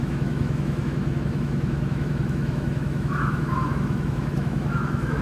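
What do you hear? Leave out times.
Steady low mechanical hum running throughout.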